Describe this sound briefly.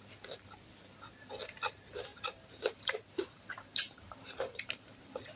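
A person chewing fried tilapia and rice close to the microphone: scattered soft mouth clicks and smacks, with fingers picking flesh from the fried fish.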